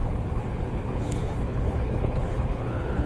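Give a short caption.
Wind rushing over the camera microphone during a tandem paraglider flight, a steady low rumble.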